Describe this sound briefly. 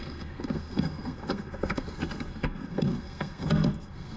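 Irregular small plastic clicks and rustling as hands work a black ribbed sleeve over bundled wiring.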